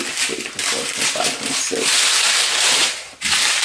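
Small plastic bags of diamond-painting drills crinkling and rustling as they are handled, loudest from about two seconds in. Faint low vocal sounds, like a pet's, come in the first half.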